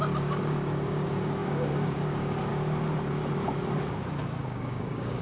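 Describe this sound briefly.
Off-road buggy engine running at a steady speed, a constant drone, with a few faint short vocal sounds over it.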